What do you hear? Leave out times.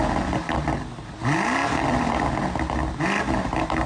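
BMW 850i G14's 4.4-litre twin-turbo V8 through a custom sports exhaust, blipped again and again at a standstill.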